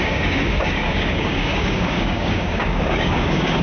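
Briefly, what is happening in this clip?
Freight train rolling along the tracks: a steady rumble with the wheels clicking unevenly over rail joints.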